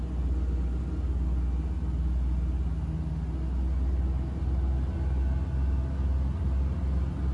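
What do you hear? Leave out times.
Homemade twin-engine light aircraft's engines and propellers droning steadily in flight, heard from inside the cockpit.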